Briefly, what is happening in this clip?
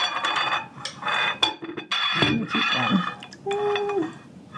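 Vinegar brine splashing out of a tipped glass canning jar through the fingers into a bowl, in three spurts with pauses between.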